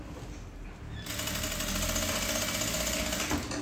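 Jack industrial lockstitch sewing machine stitching a short seam: it starts about a second in, runs at a steady speed with a fast even rattle for a little over two seconds, then stops.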